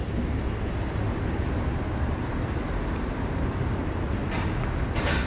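Steady low rumble of road traffic, with a brief hiss about four to five seconds in.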